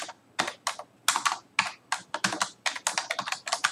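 Typing on a computer keyboard: a quick, irregular run of keystrokes with short pauses between groups, as a name is typed into a text field.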